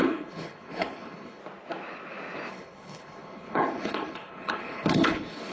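Sharp plastic clicks and snaps of a small pick or screwdriver tip prying at a pull-chain switch housing, a few single clicks and then a louder cluster of snaps about five seconds in as a piece of the switch comes off.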